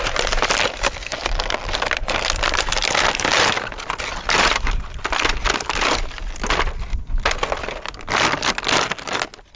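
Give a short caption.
A toy being fed through a shredder.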